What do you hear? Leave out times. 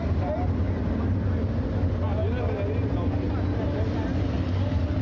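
A pack of dirt late models running their 602 crate V8 engines at slow pace under caution, a steady deep engine rumble as the field lines up double file, with people's voices over it.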